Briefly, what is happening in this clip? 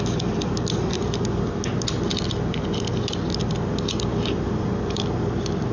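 Hook pick and tension wrench working the pins of a U-Haul disc padlock during single pin picking: small, irregular metallic clicks and scrapes, often in quick clusters.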